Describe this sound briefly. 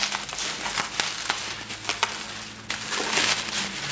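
Bubble wrap crinkling and rustling as hands slide a cardboard box out of a bubble-wrap sleeve, with many small irregular crackles.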